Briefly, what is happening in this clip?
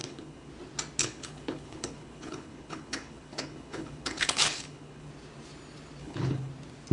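Irregular small clicks, taps and scrapes of a SmallRig aluminum microphone adapter holder being fitted and screwed onto an aluminum GoPro cage, with a few louder knocks among them. A faint steady low hum runs underneath.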